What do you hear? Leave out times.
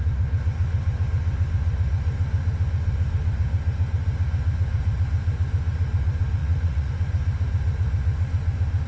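Diesel locomotive engine running with a steady, pulsing low rumble.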